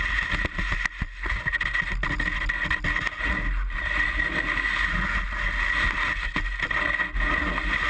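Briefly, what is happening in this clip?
Snow shovel pushed along a snow-covered wooden deck, its blade scraping over the boards and shoving snow, heard through a camera mounted on the shovel. A steady high whine runs underneath.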